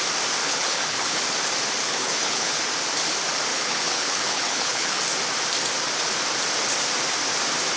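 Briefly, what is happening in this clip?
Steady rain falling on wet pavement.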